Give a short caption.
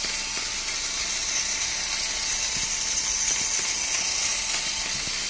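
Small LEGO train's motor and wheels running on plastic track.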